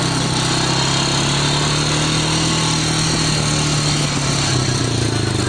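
ATV engine running steadily as the quad rides along a trail, its low hum holding a near-constant pitch with a slight rise and dip in the middle.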